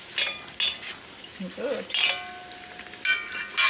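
A perforated metal skimmer scooping and splashing hot ghee over a pua frying in a cast-iron wok, clinking sharply against the pan about six times with a short ring each time. The ghee sizzles faintly underneath.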